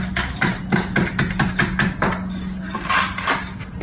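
Steel trowel jabbing and scraping a stiff 2-to-1 sharp sand and cement dry-pack mix into the gap above a lintel: a quick run of sharp clicks and scrapes, then two longer scrapes about three seconds in.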